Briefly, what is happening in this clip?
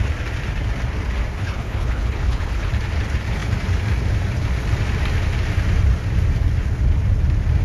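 Car driving on a wet road in the rain, heard from inside the cabin: a steady low road-and-engine rumble with a hiss of rain and spray over it.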